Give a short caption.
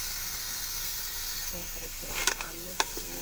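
Metal ladle stirring and scraping chicken and potato curry in a metal pot, over a steady sizzle of frying.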